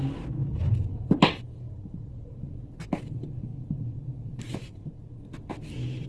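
Kitchen knife cutting through raw potato and knocking on a wooden cutting board: a few separate sharp knocks with short crunchy slicing sounds between them, the loudest knock about a second in.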